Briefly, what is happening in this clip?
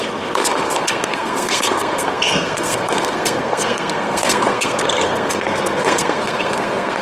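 Tennis ball hit by rackets and bouncing on a hard court.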